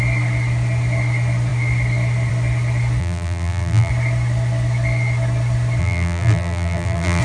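Hot air rework station running steadily, a constant low hum with a faint rush of air from its nozzle as it heats a surface-mount capacitor to desolder it.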